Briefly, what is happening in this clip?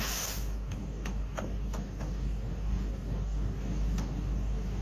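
A steady low rumble of heavy machinery running, with scattered light metallic clicks and knocks.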